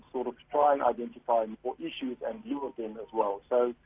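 A man talking continuously over a telephone line, the voice thin and narrow.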